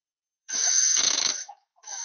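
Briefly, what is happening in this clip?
MIG welder laying three short bursts of weld on a sheet-steel repair patch, each a harsh crackling hiss that starts and stops abruptly.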